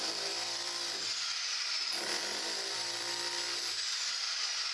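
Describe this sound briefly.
Electric rotary hammer with a chisel bit hammering into a concrete wall, running steadily.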